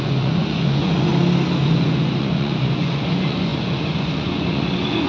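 A motor vehicle's engine running steadily: a low, even hum over a rush of noise.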